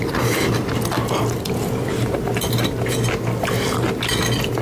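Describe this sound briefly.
Close-miked chewing and slurping of jjapaghetti (black-bean instant noodles).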